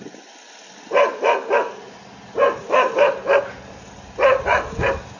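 A dog barking in three quick runs of short barks.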